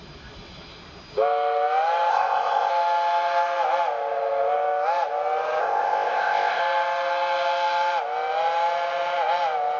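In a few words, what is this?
steam locomotive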